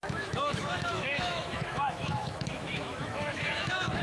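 Several men's voices calling out across an open training pitch in short, scattered shouts, over repeated dull low thuds.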